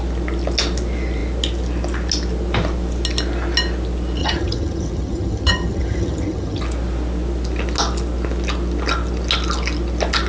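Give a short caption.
Close-miked eating: wet chewing and scattered sticky clicks and smacks as fingers tear saucy rotisserie chicken apart and it is bitten.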